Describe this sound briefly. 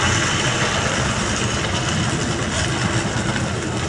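Hot oil sizzling in a frying pan as spoonfuls of semolina and vegetable batter go in among toasting sesame seeds.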